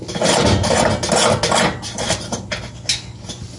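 Oven light fixture being screwed in by hand: irregular short scrapes and clicks of glass turning against the socket's metal threads.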